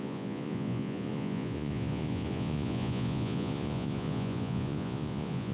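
Steady rush of ocean surf, with wind buffeting the microphone. The sound swells a little in the middle.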